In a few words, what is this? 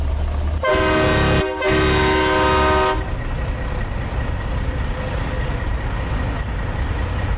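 truck horn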